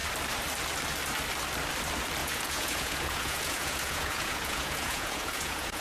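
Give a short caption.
Steady rain falling: an even hiss with many separate drops ticking through it.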